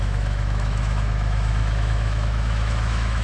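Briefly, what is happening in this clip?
1982 Ford 9000 service truck's engine running as the truck drives slowly, its pitch rising and falling as it speeds up and slows.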